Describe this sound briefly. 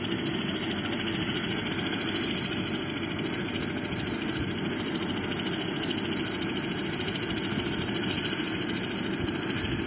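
Eurocopter AS350 B3 Écureuil helicopter running on the ground.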